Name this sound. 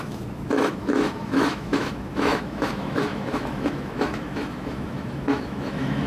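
chewing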